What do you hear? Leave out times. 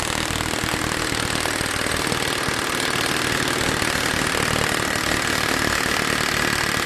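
A stock Milwaukee 2767 M18 FUEL half-inch high-torque cordless impact wrench hammering continuously at full speed in reverse against a bolt on a torque test fixture, with a steady high whine over the rapid impacts. It starts abruptly and keeps an even level throughout.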